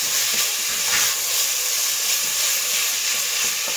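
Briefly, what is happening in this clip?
Chopped onion and garlic sizzling steadily in olive oil in a stainless steel pressure-cooker pot, with a few faint scrapes from stirring.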